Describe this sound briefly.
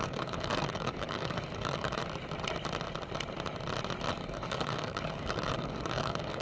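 Bicycle tyres rolling over a gravel trail: a steady crunching rattle of gravel under the wheels.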